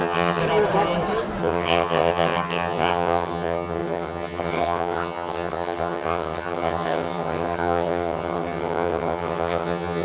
Poznan, Rusalka lake - children marathon
a children's running event. supporters and parents cheering the runners. moving towards the start line where boys run is about to begin. announcer nervously talking through a boom box. (sony d50)